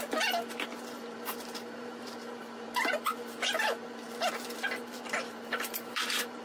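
Short high-pitched animal calls, each bending in pitch, repeated several times at irregular intervals over a steady low hum. A sharp click about six seconds in is the loudest sound.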